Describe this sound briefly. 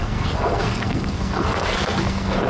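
Creek water running: a steady rushing wash with irregular swells.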